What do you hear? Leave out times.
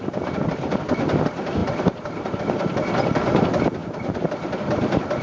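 Peckett industrial steam locomotive running on the line with its train: continuous rail and running noise, with a few brief dips in level.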